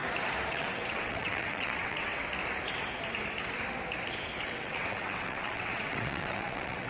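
Table tennis ball clicking off bats and the table during a rally, over a steady wash of crowd noise and applause.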